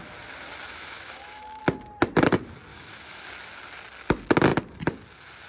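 Fireworks going off: a sharp bang just after the start, then two quick clusters of several sharp cracks about one and a half seconds in and about four seconds in.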